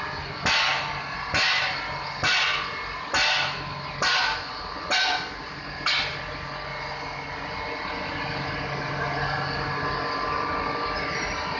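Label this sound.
factory machinery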